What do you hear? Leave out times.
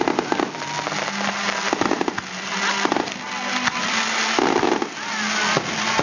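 Aerial fireworks shells launching and bursting in quick succession: a dense, continuous crackle of many sharp reports, with several short whistles gliding up and down in pitch.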